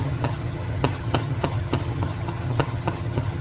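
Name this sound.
whisk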